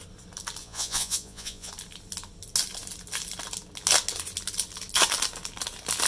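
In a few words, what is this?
foil wrapper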